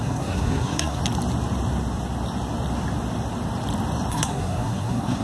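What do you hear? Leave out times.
Steady low rumble of wind on the microphone, with a few faint taps and splashes as a small child dabbles his hand and a stick in a muddy puddle.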